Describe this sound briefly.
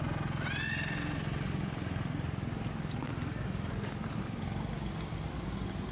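A motorbike passing along the road.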